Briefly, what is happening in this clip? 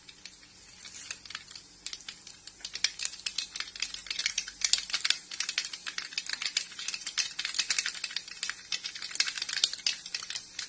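Mustard seeds spluttering and popping in hot coconut oil in a metal kadai: a dense, irregular crackle of sharp pops.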